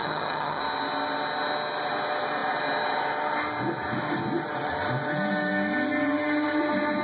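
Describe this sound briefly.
CNC foam router machining a foam block: the spindle runs with a steady whine and cutting noise, while the axis drive motors whine up and down in pitch as the head speeds up and slows down between moves.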